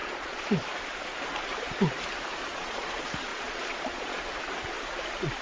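Forest stream running with a steady rush, broken by a few short, low gurgles that drop in pitch, about a half and one and a half seconds in and again near the end.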